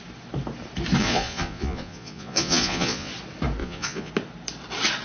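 Cardboard mailer being handled and opened by hand: scattered light taps, clicks and scrapes of cardboard.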